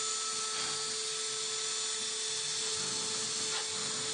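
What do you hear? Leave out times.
Tabletop CNC mill's spindle motor running with a steady whine as its engraving bit mills copper traces on a printed circuit board.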